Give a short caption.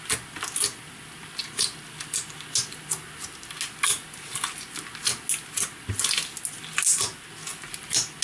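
Hands squishing and kneading a glossy clear slime mixed with makeup and glitter.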